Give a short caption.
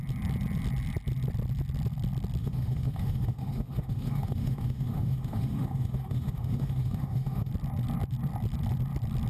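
Wind rushing over the microphone of a bicycle-mounted GoPro at road-race speed: a loud, steady low rumble.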